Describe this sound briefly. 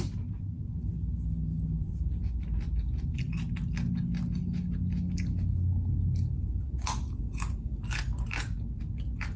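Close-miked chewing and crunching of raw carrot sticks, with sharp crunches scattered throughout.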